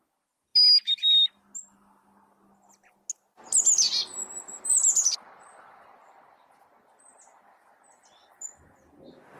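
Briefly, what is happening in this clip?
Carolina chickadee calls.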